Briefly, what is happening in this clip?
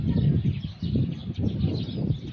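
Small birds chirping in the background.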